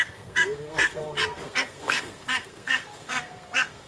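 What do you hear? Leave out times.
Waterfowl calling.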